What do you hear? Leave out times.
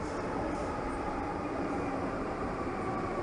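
MTR M-train electric multiple unit running, heard from inside the driving cab.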